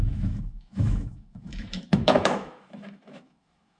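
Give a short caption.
Irregular clicks and knocks of a hand tool and metal seat-back bracket as the bolt holding a pickup's bench-seat back is worked loose. After a short silence comes a quick clatter of rattles and knocks as the seat back is handled out of the cab.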